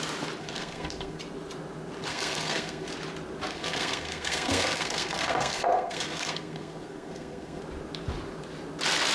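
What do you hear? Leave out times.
Plastic bag crinkling and rustling and polystyrene foam packing rubbing as they are pulled off a computer case, with several sharp knocks and a low thump as the case and packing are handled and set down on the table.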